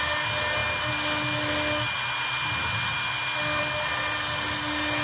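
CNC router spindle running with a steady high whine while its bit engraves lines into an MDF sacrificial board, over a low rumble. A lower tone comes and goes in stretches of about a second as the machine's axes move the cutter.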